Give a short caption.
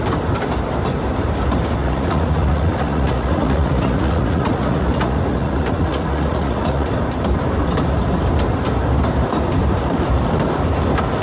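Narrow-gauge passenger train running along the track: a steady rumble with irregular clicks of the carriage wheels over the rail joints.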